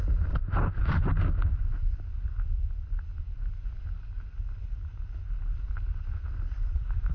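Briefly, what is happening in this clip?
Wind buffeting the pole-held camera's microphone during a snowboard run, a steady low rumble, with the board sliding and scraping over thin snow.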